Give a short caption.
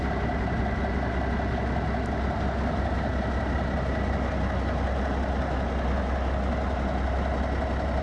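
1984 Kenworth truck's V8 diesel engine idling evenly, with a thin high whine held above the engine note.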